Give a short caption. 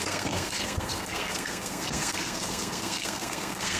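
Kitchen tap running steadily onto Malabar spinach leaves in a metal colander as they are rinsed, water pouring and trickling.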